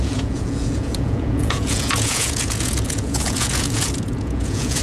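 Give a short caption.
Plastic wrap and packing paper crinkling and rustling in close handling, in uneven surges, as ceiling fan blades are packed into a cardboard box. A steady low hum runs underneath.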